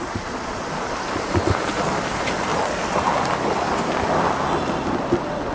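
BMW 520i E39 saloon driving slowly past on packed snow: a steady rush of tyre and road noise, with a couple of soft low thumps, one about a second in and a sharper one near the end.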